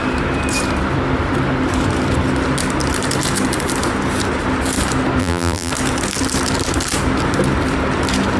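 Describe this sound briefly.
Thin clear plastic sleeves crinkling as sticker sheets are slid into them and handled.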